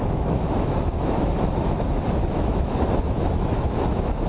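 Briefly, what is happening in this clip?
Steady, heavy wind rush on a vehicle-mounted camera's microphone at highway speed, with road noise underneath.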